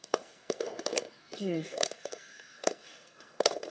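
Plastic Lego bricks clicking and knocking as they are handled, a handful of sharp separate clicks, with two brief wordless vocal sounds from the boy about one and two seconds in.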